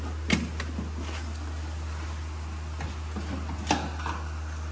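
A few sharp metallic clicks and knocks, two close together about half a second in and one near four seconds, as a new front strut and its mounting nuts are handled and fitted. A steady low hum sits under them.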